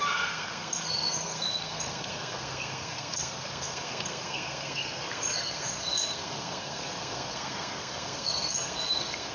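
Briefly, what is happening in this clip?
Rural outdoor ambience: small birds chirping and calling with many short, high notes, some sliding down in pitch, over a steady low hum.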